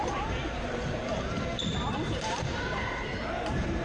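Badminton play in a large gymnasium: a sharp racket strike on the shuttlecock about halfway through and a short high squeak just before it, likely a court shoe on the wooden floor. Under it runs a steady murmur of players' voices from the other courts, echoing in the hall.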